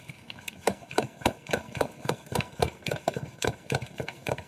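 Handheld pump-up pressure sprayer being pumped by its plunger: an even run of short strokes, nearly four a second, starting about a second in. Air is being pumped into the bottle to pressurise it for spraying.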